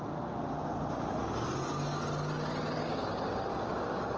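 Old farm tractor engines running as a slow convoy drives past; about one and a half seconds in, one engine's pitch rises and holds for over a second before falling away.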